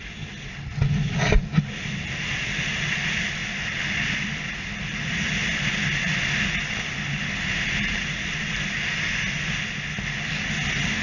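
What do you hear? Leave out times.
Skis sliding and carving on packed snow with a steady scraping hiss, under heavy wind rumble on the action camera's microphone that swells and drops. A few sharp knocks come along the way.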